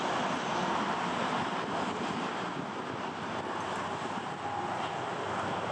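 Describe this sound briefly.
An aircraft tow tractor's engine running steadily as it pulls an Airbus A330-900 along the taxiway, under a continuous wash of airport noise.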